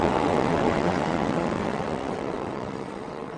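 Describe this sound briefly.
Electric train passing overhead on an elevated railway viaduct.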